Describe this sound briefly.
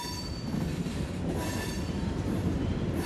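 Freight train of tank cars rolling past close by.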